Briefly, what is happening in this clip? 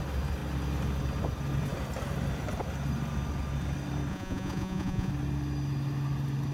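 Massey Ferguson GC2300 compact tractor's diesel engine running steadily while it plows slush.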